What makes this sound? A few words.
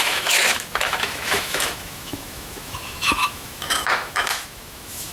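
wrapping paper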